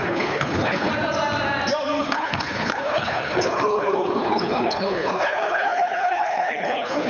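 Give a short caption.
Live basketball game sound in a gymnasium: a basketball dribbled on the hardwood floor, with players calling out indistinctly and a couple of short high squeaks, all echoing in the large hall.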